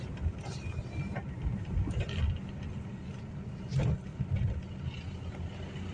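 Inside a car's cabin: low, steady engine and road rumble as the car moves slowly, with a single sharp knock about three and a half seconds in.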